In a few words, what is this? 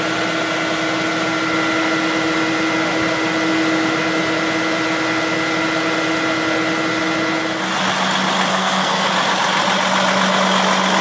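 truck engine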